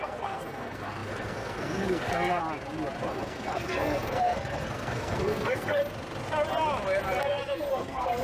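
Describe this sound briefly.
Unclear voices of people talking over each other, with a vehicle engine idling under them in the first part.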